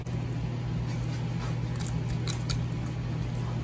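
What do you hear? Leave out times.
A steady low mechanical hum from a background machine.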